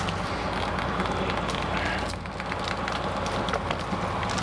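An engine running steadily at low speed, with continuous crackling and snapping over it.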